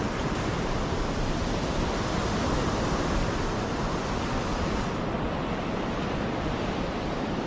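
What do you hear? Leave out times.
Sea surf breaking and washing up the beach in a steady rush, swelling to a louder hiss a few times, with wind rumbling on the microphone.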